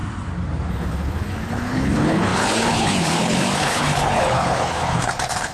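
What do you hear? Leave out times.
Several performance cars accelerating and revving as they drive past, their engine pitch climbing and dropping with each pull and pass.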